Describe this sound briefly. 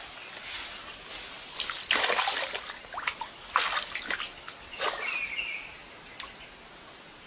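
Hands splashing and sloshing in shallow stream water in irregular bursts, rinsing freshly cleaned catfish. Birds chirp briefly now and then.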